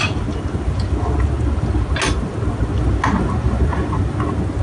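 Wooden chopsticks clicking against a frying pan while turning frying mushrooms: three short sharp clicks, one at the start and two more about a second apart.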